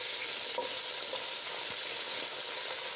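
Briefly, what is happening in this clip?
Crushed garlic-ginger paste sizzling and spitting in hot cooking oil in a karahi.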